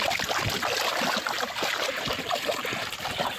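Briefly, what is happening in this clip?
Shallow stream water trickling, with scattered small splashes and ticks.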